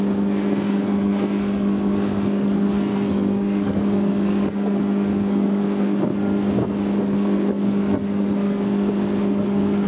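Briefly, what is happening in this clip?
Tow boat's engine running steadily at cruising speed, a constant drone that holds one pitch throughout, over the rush of water and wake.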